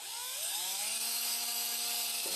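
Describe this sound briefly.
Cordless drill spinning up with a rising whine.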